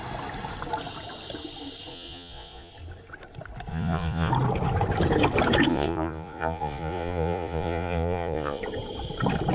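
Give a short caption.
Scuba diver breathing through a regulator underwater: rumbling bursts of exhaled bubbles alternate with the hiss of each inhalation, in a slow cycle of a few breaths.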